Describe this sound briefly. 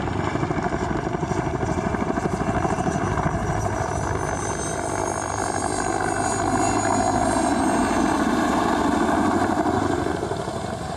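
PZL Mi-2 helicopter in flight.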